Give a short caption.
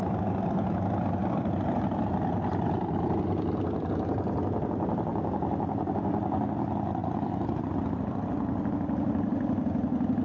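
Cruiser motorcycles riding past one after another at low speed, their engines running and revving as each goes by.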